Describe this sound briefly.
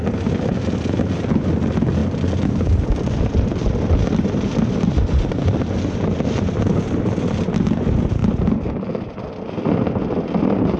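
New Year's fireworks going off all over a city: a dense, unbroken barrage of overlapping bangs and crackling from many rockets and firecrackers.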